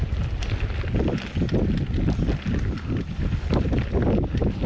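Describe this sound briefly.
Wind buffeting the microphone over a mountain bike riding fast down a dirt trail, with tyre rumble and many short knocks and rattles as the bike runs over bumps.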